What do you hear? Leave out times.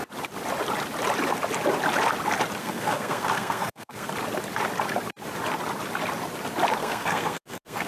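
Water sloshing and lapping against the hull of a small outrigger canoe in irregular swells as the longline is hauled in by hand over the side.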